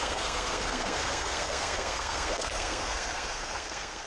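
Shallow stream water running over rocks, a steady rushing babble that fades down toward the end.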